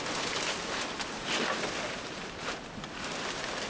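Rustling and crackling in dry leaves and brush, with irregular sharp crunches, the loudest about one and a half seconds in.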